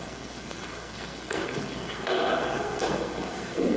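Footsteps and shuffling of a group of people walking off together in a quiet room, with a few scattered knocks, the sharpest a little after two seconds in.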